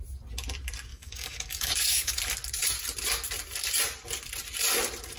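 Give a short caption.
Paper wrapper of a trading card pack being torn open and crinkled.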